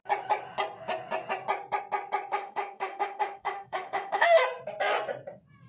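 Aseel rooster calling: a rapid string of short clucks at an even pitch, about five a second, for some four seconds, then one louder, longer call with a bending pitch that stops shortly before the end.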